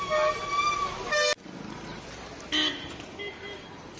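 Vehicle horns honking in street traffic. A loud short toot about one and a half seconds in cuts off abruptly, and a second, shorter toot comes near three seconds.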